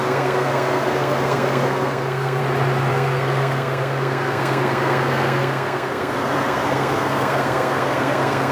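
Electric bowl mixer running steadily as it churns thick gaz nougat dough: a constant low motor hum under an even whirring noise, dipping slightly about five and a half seconds in.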